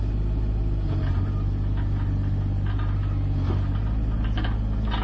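Mini excavator's diesel engine running steadily, with a few faint clicks in the second half.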